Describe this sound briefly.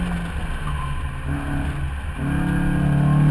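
Honda Civic EK4 VTi's 1.6-litre DOHC VTEC four-cylinder engine driven hard, its pitch climbing in long pulls and dropping sharply several times at the gear changes.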